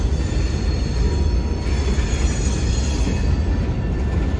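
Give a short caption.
Freight train's coal hopper cars rolling past on steel rails with a steady low rumble, the wheels squealing now and then in thin high tones.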